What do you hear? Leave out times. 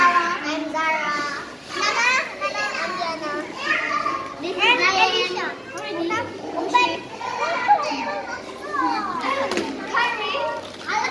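A group of children talking and calling out over one another in high-pitched voices, the chatter continuous and overlapping.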